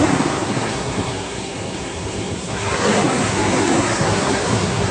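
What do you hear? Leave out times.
Ocean surf.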